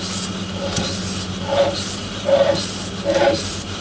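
Soft repeated squeaks and clicks, a little under a second apart, from the wheels, rods and valve gear of a model steam locomotive chassis being turned over by hand.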